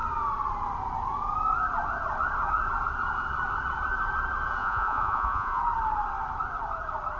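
Emergency vehicle sirens wailing, at least two overlapping, their pitch sliding slowly down and back up, with a faster warble through the middle.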